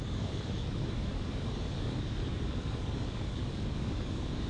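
Steady drone of a Van's RV's Lycoming IO-360 four-cylinder engine and propeller in flight, with air noise over the airframe.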